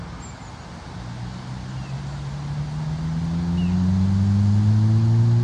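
A distant engine droning, coming in about half a second in and growing steadily louder while its pitch slowly rises, as it draws nearer. A few faint bird chirps over it.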